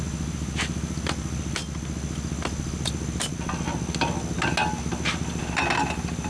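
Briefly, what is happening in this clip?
Folding metal camp table being set up.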